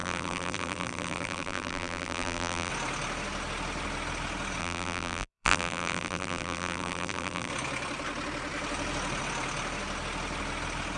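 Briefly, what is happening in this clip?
Engine sound of a truck running steadily, with a few short loud bursts.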